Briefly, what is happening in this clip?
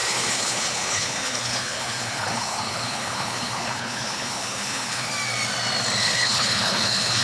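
Portable jobsite table saw running and ripping along a long 5/4 by 6 wooden trim board, the blade raised about 1.5 inches to cut a blade-width relief off the back of the board.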